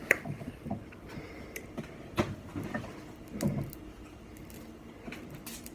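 Snow crab leg shell being cracked and pulled apart by hand: a few scattered sharp clicks and crackles, quieter toward the end.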